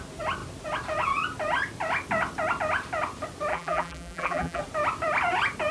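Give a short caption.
Guinea pig whistling (wheeking).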